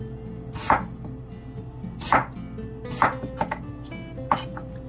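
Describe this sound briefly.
Kitchen knife cutting peeled Korean white radish into chunks on a bamboo cutting board, each cut ending in a sharp knock of the blade on the wood.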